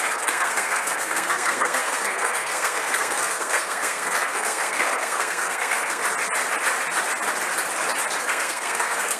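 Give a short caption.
A crowd applauding.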